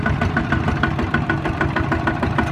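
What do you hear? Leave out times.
Single-cylinder diesel engines of Kubota RT-series two-wheel walking tractors (power tillers) running steadily, with a rapid, even chugging.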